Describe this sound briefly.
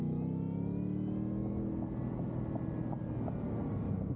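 Whipple-supercharged 5.0 Coyote V8 of an S650 Mustang GT running through its MBRP cat-back exhaust while driving.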